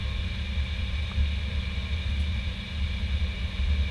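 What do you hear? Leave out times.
Airbus A320 cabin noise while taxiing, its jet engines at low thrust: a steady low rumble with a constant high whine.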